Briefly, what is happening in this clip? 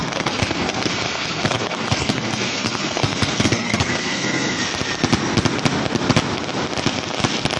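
Aerial fireworks going off close overhead in a steady, dense barrage of crackles and pops.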